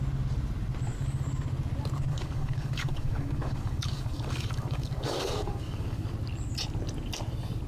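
Close-up eating sounds of a man chewing rice and tilapia by hand: scattered small clicks and mouth noises, with one louder noisy burst a little past the middle. A steady low hum runs underneath.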